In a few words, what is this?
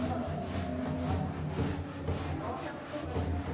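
whiteboard eraser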